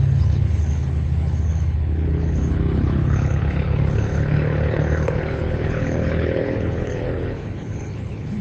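A motor vehicle engine running with a steady low hum that slowly fades away. A few faint high chirps come near the start.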